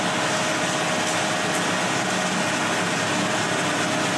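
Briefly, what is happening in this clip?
Engines of concrete-pouring machinery running steadily.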